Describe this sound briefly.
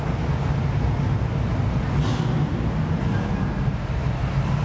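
Car engines running at low revs as cars drive slowly past, a steady idle whose pitch shifts now and then.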